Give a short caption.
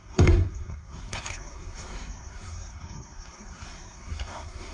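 Ridgid cordless drill pre-drilling a hole in a wooden board.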